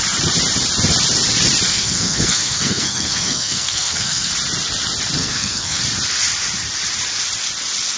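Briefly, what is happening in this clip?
Bacon sizzling in a frying pan over a small open fire, a steady high hiss.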